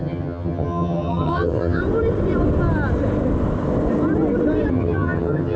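Steady wind rumble on a rider's camera microphone high on a fairground thrill ride, with people talking over it from about half a second in.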